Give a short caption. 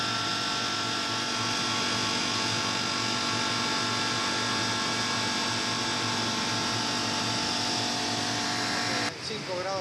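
7 HP semi-hermetic refrigeration compressor of a walk-in cold room running steadily: an even machine hum with several constant tones.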